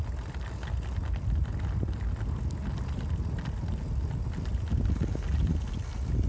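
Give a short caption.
Bicycle rolling along a tarmac path.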